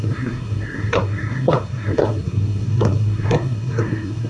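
Blue clear slime mixed with clay being pressed and kneaded by hand, giving a run of sharp clicks and pops about twice a second.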